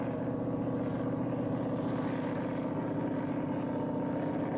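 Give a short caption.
Racing powerboat engines running at high speed as the boats pass, a loud, steady engine drone.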